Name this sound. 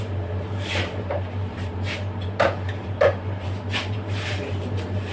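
cake scraper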